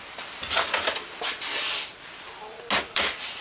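A few sharp clicks and knocks, one right at the start and two close together about two and a half seconds in, with faint rustling between them.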